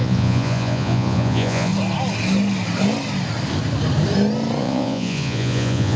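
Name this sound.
truck engine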